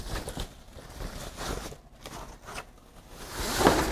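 Rustling and sliding of a thin white protective wrap as a computer monitor is drawn out of it in its box, in irregular scrapes with the loudest rustle about three and a half seconds in.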